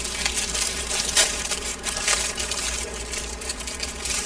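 Wrapper of a breastfeeding night-pad sample packet crinkling and tearing as it is pulled open by hand, a dense run of crackles.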